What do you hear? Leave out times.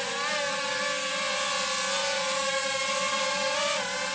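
Ryze Tello mini quadcopter hovering, its four propellers giving a loud high buzzing whine whose pitch wavers up and down as it moves.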